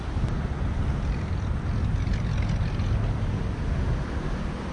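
Steady wind rumble on an action camera's microphone while riding a bicycle, strongest in the low range.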